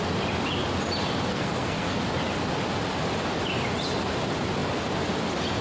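Steady outdoor background hiss, with a handful of faint, short, high chirps scattered through it.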